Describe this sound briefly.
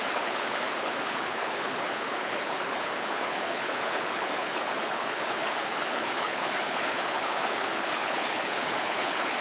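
The Rhine rushing through rocky rapids above the Rheinfall.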